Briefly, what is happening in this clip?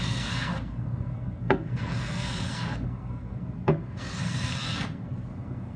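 Hand plane taking light finishing passes across a wooden panel.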